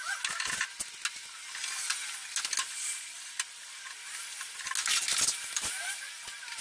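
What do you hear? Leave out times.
Masking tape being worked onto a wooden cabinet front: short pulls and rips of tape with scattered clicks and rustles of hands pressing it down.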